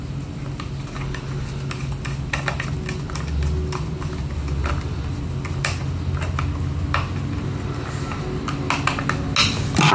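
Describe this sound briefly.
Scattered clicks and knocks of the plastic housing of a Trimline telephone handset being handled and screwed back together.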